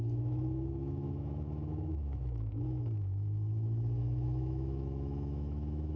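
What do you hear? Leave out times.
Honda Civic EF sedan's four-cylinder engine heard from inside the cabin.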